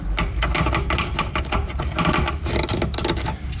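Wires being handled and tugged in a plastic spa control box: a quick, irregular run of small clicks and rustles over a low rumble.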